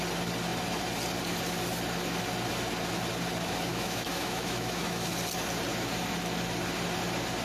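Steady low room hum, with a few faint ticks as a needle and floss are pulled through stamped cross-stitch fabric.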